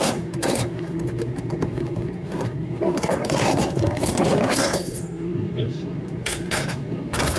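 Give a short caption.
Metal cutlery clinking and rattling in a plastic drawer organiser as a spoon is rummaged for, in several separate bouts.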